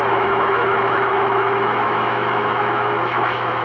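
CB radio receiving on channel 28 between transmissions: static hiss with a steady heterodyne whistle that shifts slightly higher in pitch about three seconds in, over a low hum.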